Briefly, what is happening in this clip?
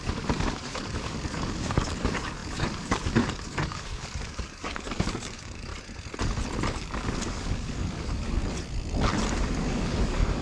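Mountain bike riding down a dirt trail: tyres rolling over dirt and the bike rattling and clattering over bumps, with wind buffeting the chest-mounted camera's microphone.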